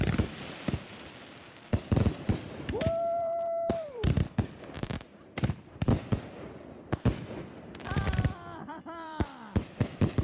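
Consumer firework cake firing a rapid, irregular run of sharp bangs and crackles, loud from the very start. About two and a half seconds in comes a long, steady pitched tone that falls away at its end, and a second wavering pitched tone follows near the middle.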